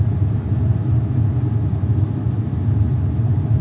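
Steady low hum of a passenger train carriage's interior while the train stands at a station platform.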